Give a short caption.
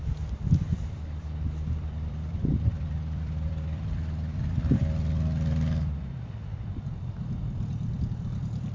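A Baby Ace light aircraft's piston engine running steadily at idle.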